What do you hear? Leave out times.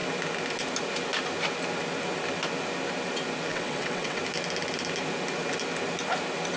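Scattered light clicks and taps of small tools and a metal plate being handled on a table, over a steady background hum.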